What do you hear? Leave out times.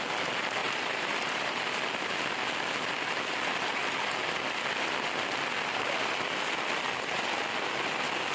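Steady rain falling, a dense even hiss of drops on wet ground.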